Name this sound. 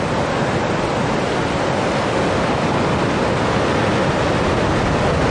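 ocean waves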